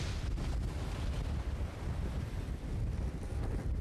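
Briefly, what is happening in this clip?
Wind buffeting the microphone on a sailing yacht at sea.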